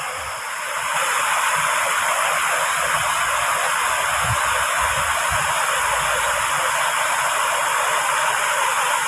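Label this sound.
rushing water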